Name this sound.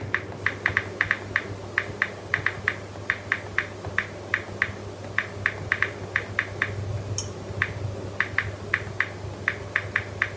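phone tapping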